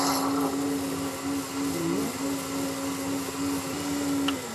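Electric blender motor running with a steady whine, its pitch dipping briefly about two seconds in, then winding down and stopping near the end.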